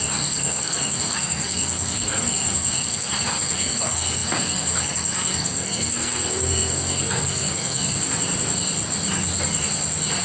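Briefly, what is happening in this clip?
Night insects trilling.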